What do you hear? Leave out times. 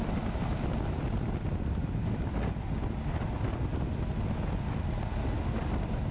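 Five Suzuki 250 hp V6 four-stroke outboard motors running together at speed, a steady loud drone mixed with the rush of the wake. Heavy wind buffets the microphone throughout.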